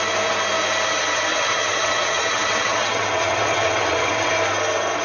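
Band saw running steadily, a low motor hum under a broad whir, its blade taking a light rip cut through a strip of wood fed along the fence.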